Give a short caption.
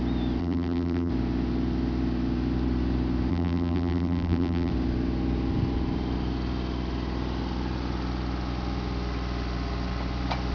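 Diesel engine of an E32 mini excavator running steadily under a constant throttle as the machine digs a trench.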